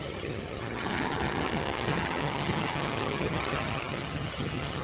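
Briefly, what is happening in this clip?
Shallow sea surf washing and foaming over sand around bare feet, a steady rush of water. Irregular wind buffeting on the phone microphone runs through it.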